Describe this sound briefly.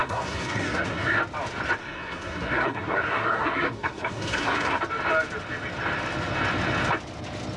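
Cab noise of a diesel locomotive running along the track, with wavering high squeals over the steady rumble.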